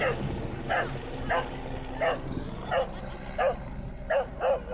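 Dog barking in short, evenly spaced barks, about eight in five seconds, coming a little closer together near the end, at a helicopter passing overhead. The helicopter's low drone fades away beneath the first barks.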